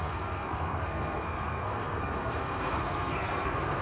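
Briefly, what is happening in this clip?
Boeing 747's four turbofan engines at takeoff thrust as the jet rolls down the runway toward the listener, a deep steady rumble growing louder.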